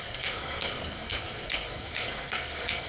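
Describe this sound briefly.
Footsteps on a paved street.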